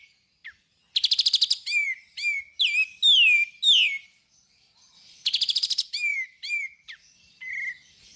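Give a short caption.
Kapas tembak bulbul singing: short, rapid rattling bursts alternating with quick falling whistled notes, repeated over and over.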